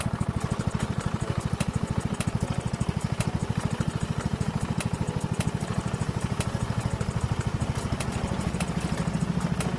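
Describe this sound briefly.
McCulloch M125-97 riding mower's Briggs & Stratton engine running steadily while the mower drives, with a scatter of clicks and crackles over the engine's deep drone.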